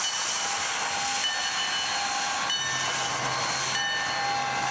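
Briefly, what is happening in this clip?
1913 0-4-0 steam locomotive hissing steadily as it stands under steam.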